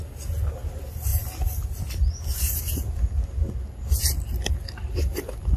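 Scattered short crunching and rustling noises, typical of a pig-tailed macaque chewing food, over a steady low rumble on the microphone.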